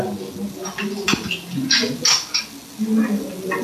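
A few sharp metal clicks as a lanyard's snap hook is clipped onto the back D-ring of a full-body safety harness, with a man's voice talking over them.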